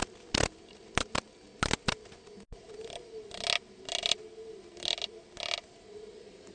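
About a dozen faint, irregular light taps and knocks of a small hammer tapping metal letter stencils down into moulding sand.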